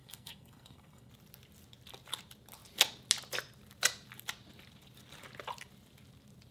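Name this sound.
slime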